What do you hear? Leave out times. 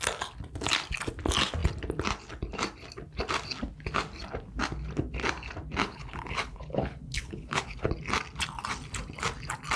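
Close-miked eating: a person biting and chewing crunchy food, a steady irregular run of sharp crunches and wet chewing sounds.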